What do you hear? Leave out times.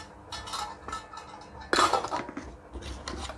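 Scattered light clicks and knocks as a CRT television's circuit board and its wiring harness are handled and turned over.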